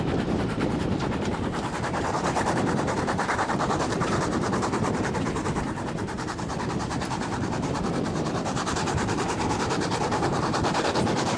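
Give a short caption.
Ex-GWR 0-6-0 pannier tank No. 5764 working its train, its exhaust beats coming in a rapid, even rhythm, heard from a carriage window along the train.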